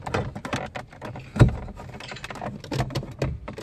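Scattered clicks and taps of a Torx screwdriver and fingers working against the metal radio cage and plastic trim in a car dashboard's head-unit slot, with one louder knock about one and a half seconds in.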